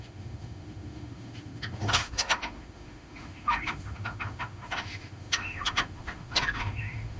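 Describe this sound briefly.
Scattered metal clicks and clinks as a power tiller's steel cage wheel is handled and pinned onto its axle hub. A few short animal calls sound in the background.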